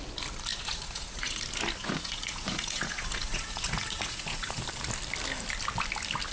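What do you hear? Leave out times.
Thin plastic Pepsi bottle crinkling and crackling as it is peeled off a block of frozen cola, with scattered clicks and sharp cracks.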